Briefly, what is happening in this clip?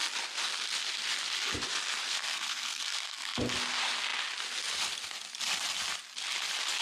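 Cardboard packaging and plastic wrap being handled while a hydraulic cylinder is unpacked.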